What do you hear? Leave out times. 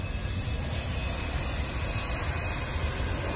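Citilink Airbus A320 jet engines at high thrust during the takeoff roll.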